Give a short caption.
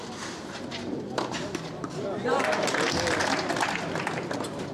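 Tennis rally.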